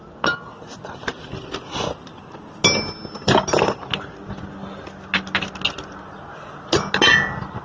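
Scattered sharp metallic clinks of tools and parts being handled against a steel steering knuckle while a ball joint is fitted. Several of them ring briefly, and the loudest pair comes about six and a half seconds in.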